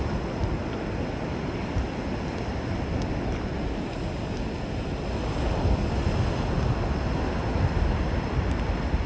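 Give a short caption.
Wind buffeting the microphone over the steady wash of ocean surf on an open sandy beach, a rough low rumble with no pauses.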